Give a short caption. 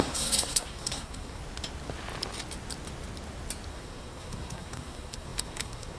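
Light metallic clinks and scattered ticks as a wire grill basket holding a trout is handled and set over campfire embers.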